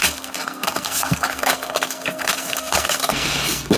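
Cardboard shipping box being opened by hand, its flaps pulled apart with a run of sharp crackles and snaps.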